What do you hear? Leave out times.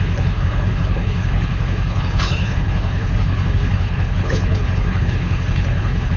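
Tow truck engine idling steadily, with a few short sharp clicks over it.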